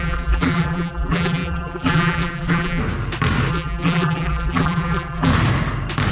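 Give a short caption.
Two basketballs dribbled at once on a wooden gym floor.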